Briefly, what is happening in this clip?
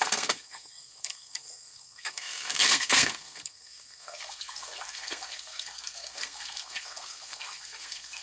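Water splashing and running.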